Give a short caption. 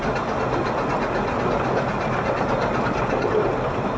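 Narrow-gauge steam locomotive running at speed, with a fast, even beat from its exhaust and running gear over the rail noise.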